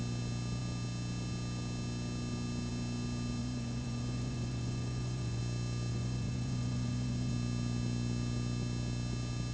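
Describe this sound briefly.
Steady electrical hum with background hiss and no other sound; a low buzz that never changes.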